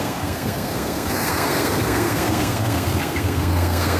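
Small waves breaking and washing up a sand beach, with wind buffeting the microphone as a low rumble.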